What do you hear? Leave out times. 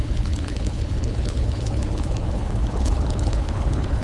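Steady deep rumble with many scattered crackles and pops, a fire-like crackling texture.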